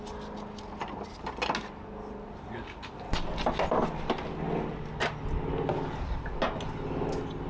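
Sharp knocks and clunks of a K-Sport coilover assembly being handled and worked up into a car's front wheel well, metal parts bumping, starting about three seconds in.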